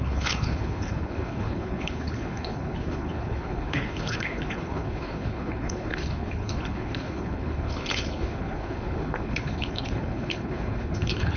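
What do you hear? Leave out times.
Filtered water poured from a pitcher into a plastic measuring cup and from the cup onto soybeans in ceramic pots.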